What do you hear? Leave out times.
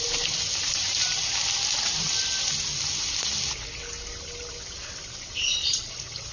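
Spring rolls frying in hot cooking oil: a steady sizzle with scattered sharp pops as more rolls are laid into the oil.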